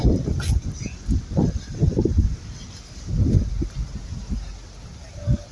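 Irregular low rumbles and bumps from a handheld camera's microphone carried by someone walking.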